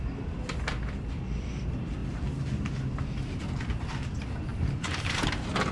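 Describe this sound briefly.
Wind rumbling on the microphone, with footsteps knocking and clanking on a steel ship's ladder.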